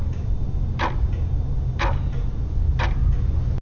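Countdown-timer clock ticking, one tick a second, over a low steady hum; it cuts off suddenly near the end.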